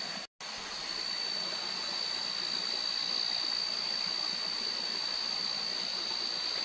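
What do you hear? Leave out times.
Night forest ambience.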